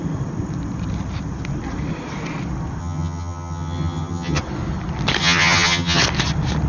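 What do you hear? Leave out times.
Low rumble of wind and handling noise on the microphone while a practice net's frame poles and mesh are handled.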